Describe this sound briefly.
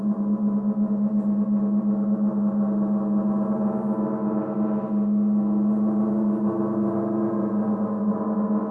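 A gong recording played in reverse: a sustained, shimmering wash of many overtones over a strong low hum, with no audible strikes.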